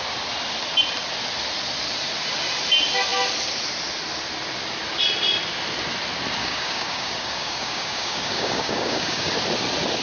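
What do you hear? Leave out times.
Road traffic with car horns tooting.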